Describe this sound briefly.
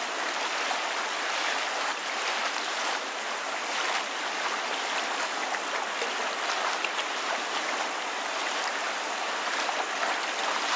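Water lapping and splashing gently with steady rain falling: a continuous even hiss broken by small irregular splashes.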